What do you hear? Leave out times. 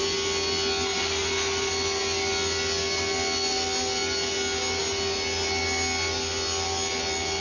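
Sliding table panel saw with its motor humming steadily, cutting through a large wood panel as the sheet is fed past the blade.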